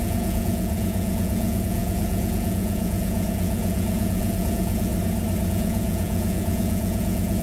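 Cobra replica's engine idling steadily through Spintech 7000-series low-profile mufflers.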